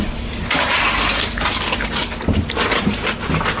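Close-up crunching and chewing of a garlic clove, a dense run of crisp crackles starting about a second in and thinning out later.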